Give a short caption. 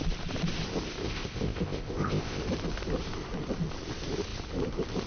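Wounded wild hog grunting as it runs off, a rough string of low grunts throughout. It has just been hit by an arrow in the shoulder.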